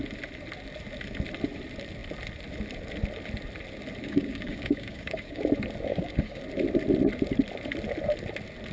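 Muffled underwater sound heard through a camera's waterproof housing: a steady hiss with irregular low gurgles and thumps of moving water, busier in the second half.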